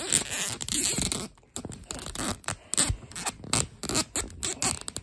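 Plastic parts of a toy Godzilla figure scraping and clicking against each other as the tail piece is forced at its socket, in an irregular run of short scrapes and clicks. The tail will not go in.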